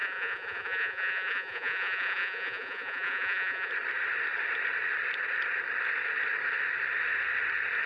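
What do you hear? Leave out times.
Motorbike being ridden.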